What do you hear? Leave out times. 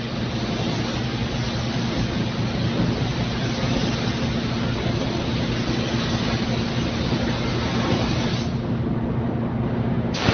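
Compressed-air gravity-feed paint spray gun hissing steadily as paint is sprayed, over a low steady hum.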